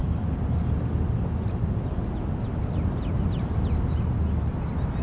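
Birds chirping in short, quick, downward-sweeping calls over a steady low rumble.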